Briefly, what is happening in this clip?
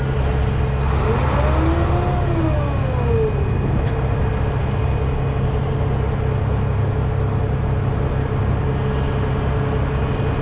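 Mack truck's diesel engine idling steadily with a low hum.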